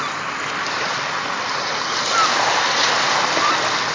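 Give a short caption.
Rough sea surging and breaking in a strong wind, rising and falling in several swells, with wind buffeting the microphone.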